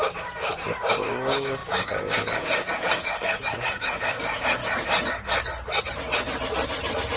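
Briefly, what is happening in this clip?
Flat hand file rasping back and forth across a thin wire clamped in a vise, cutting the barb of an eel fishing hook: rapid, evenly repeated strokes.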